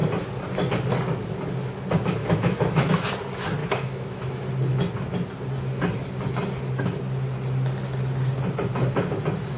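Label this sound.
rubber boot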